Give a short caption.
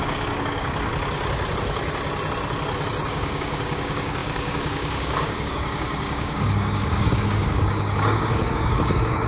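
Peterbilt 365 dump truck's diesel engine idling.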